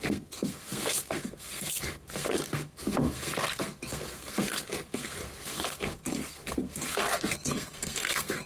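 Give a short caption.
Hands squishing and squeezing slime.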